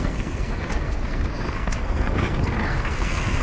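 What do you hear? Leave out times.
Mountain bike riding down a dirt forest trail: steady wind rumble on the microphone with tyre noise and the bike rattling over the ground.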